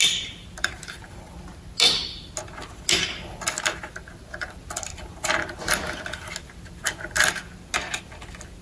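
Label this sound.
chopsticks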